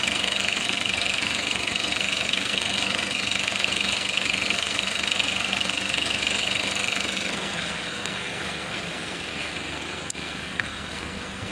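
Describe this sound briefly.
Toyota Prado 120's 3.0-litre four-cylinder turbo diesel idling steadily, heard close over the open engine bay.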